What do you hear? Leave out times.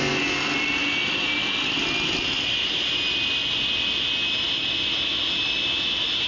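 iQ MS362 masonry saw running with a steady high whine over a low hum.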